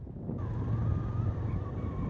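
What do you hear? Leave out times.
Vehicle engine running while driving along a road, with wind buffeting the microphone.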